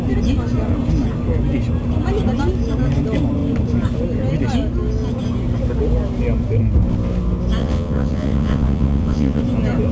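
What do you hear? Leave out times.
Cabin noise of an N700 series Shinkansen running at speed: a steady, loud rumble with low humming tones.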